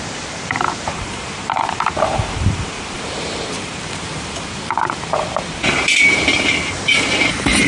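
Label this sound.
chestnuts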